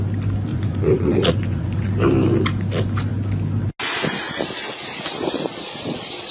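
Piglets grunting a few short times over a steady low hum. About three and a half seconds in, it cuts to an even hiss of wind and surf on a beach.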